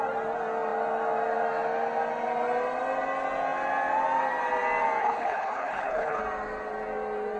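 A feral choir of many voices holding long, overlapping tones, several sliding slowly up and down in pitch, with one higher voice rising and falling about halfway through.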